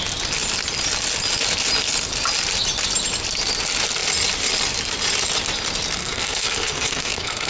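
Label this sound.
plastic bag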